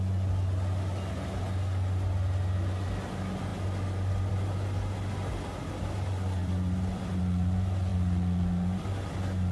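Kubota DC70 combine harvester's diesel engine running steadily as it cuts and threshes rice: a deep, constant hum with a dense rush of machinery noise over it.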